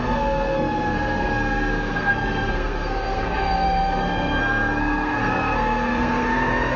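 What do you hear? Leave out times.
Holden VY Commodore's LS1 V8 heard from inside the cabin under track driving, its note rising and falling in long sweeps as the revs climb and drop, over steady road and wind noise.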